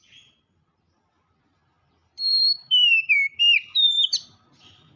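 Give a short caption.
Oriental magpie-robin singing loudly.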